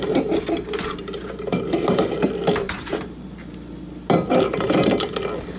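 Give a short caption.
Raw eggs set one at a time into an empty stainless-steel saucepan, knocking against the metal and against each other.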